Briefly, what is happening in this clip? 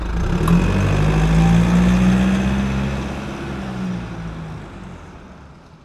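A vehicle engine running and revving.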